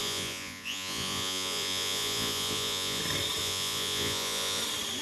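Electric hand mixer running, its beaters whirring through cake batter. The motor's whine dips briefly about a second in and picks back up, then holds steady.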